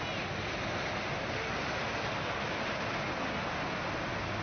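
Small waves breaking and washing up a sandy beach, a steady rush of surf that swells to its loudest about halfway through.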